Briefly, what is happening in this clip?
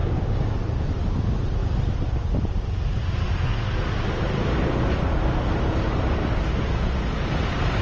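Wind buffeting the microphone of a GoPro on a moving motorbike, a steady low rumble over road noise.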